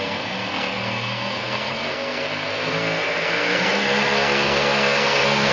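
Supercharged engine of a pulling truck running hard at high revs while it drags the sled, holding a fairly steady pitch and growing louder about halfway through as the truck nears.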